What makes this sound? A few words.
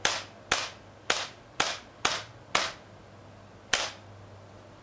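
gunshot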